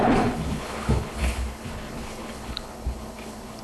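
A drinking glass set down on a wooden table, one sharp knock at the very start, followed by a short rush of noise that dies away within half a second. Then a few faint low thumps.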